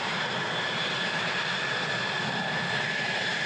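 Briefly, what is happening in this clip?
F-16 fighter jet engines running steadily at low taxi power: a steady high-pitched whine over a rushing jet noise.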